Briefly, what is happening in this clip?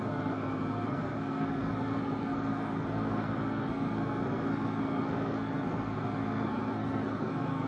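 Cessna 172's piston engine and propeller droning steadily, heard inside the cockpit through the landing approach and the roll along the runway.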